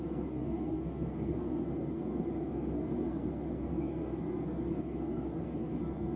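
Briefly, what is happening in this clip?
Steady low rumble of a Ryanair Boeing 737's jet engines and rushing air, heard inside the cabin from a window seat in flight.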